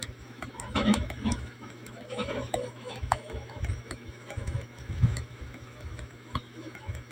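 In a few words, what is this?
screen tapping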